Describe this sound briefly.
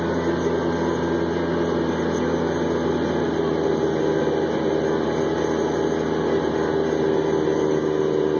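Polaris RZR side-by-side's engine running at a steady cruising speed while driving, the tone holding an even pitch.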